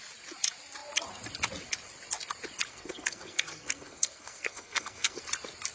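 Close-miked chewing: wet smacking clicks of a mouth working through spicy rice noodles, a few a second.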